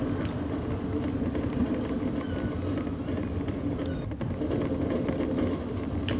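Mobility scooter running along a path: a steady rumble from the wheels over the surface with a constant low motor hum, and a few faint ticks.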